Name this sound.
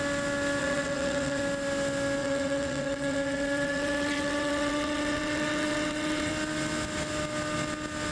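motorcycle engine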